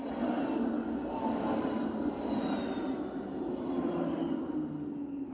Soundscapes > Urban
final tram 2
tram, hervanta, finland